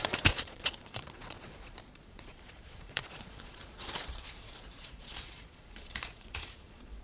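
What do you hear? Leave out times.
Dry leaves crinkling and crunching between cloth-gloved fingers close to the microphone, in irregular bursts of crackle with quieter stretches between.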